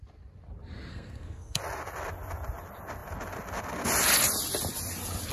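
Green fuse on a homemade paper-straw firework being lit with a lighter and burning, hissing as it throws sparks. A sharp click about one and a half seconds in; the hiss swells about three and a half seconds in as the fuse catches, then burns on steadily.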